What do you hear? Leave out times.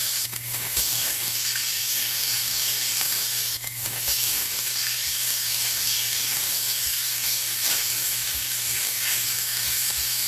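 Tomahawk beef steak searing in hot fat in a frying pan: a steady, dense sizzle with occasional pops and crackles.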